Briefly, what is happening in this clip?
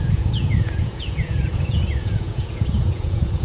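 Birds calling.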